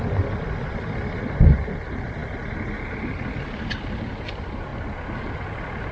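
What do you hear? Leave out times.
Wind rumbling on the microphone.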